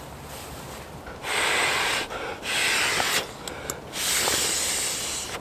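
A man blowing hard into a small inflatable held to his mouth: three long, steady breaths, with a couple of small clicks between the second and third.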